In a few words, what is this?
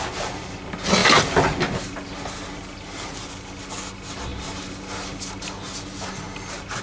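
cloth rubbing leather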